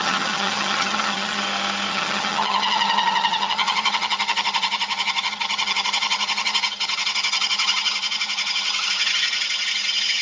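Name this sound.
lathe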